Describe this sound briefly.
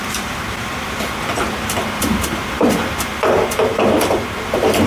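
Light clicks and taps of small metal lock parts being handled and fitted by hand into a car's trunk-lid lock linkage.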